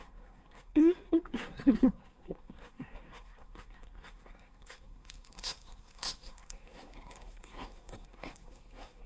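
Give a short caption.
Close-miked chewing and crunching of raw iceberg lettuce, with crisp leaves peeled and snapped off between mouthfuls in a dense, irregular crackle.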